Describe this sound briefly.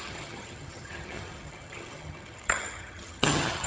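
Celluloid table tennis ball bouncing: first quiet.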